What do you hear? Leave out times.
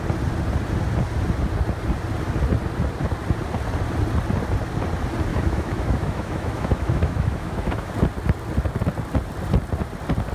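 Boeing B-29 Superfortress's four Wright R-3350 radial engines and rushing air, heard from inside the fuselage at a gunner's window on approach to landing: a loud, steady, deep drone.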